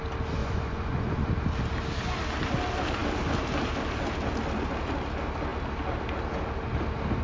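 A machine running with a steady hum and low rumble, with wind buffeting the microphone.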